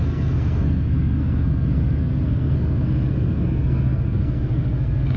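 Harley-Davidson V-twin motorcycle engine running steadily at low speed, with wind hiss that drops away about half a second in. A brief faint tick comes near the end.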